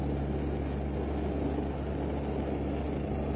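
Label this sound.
helicopter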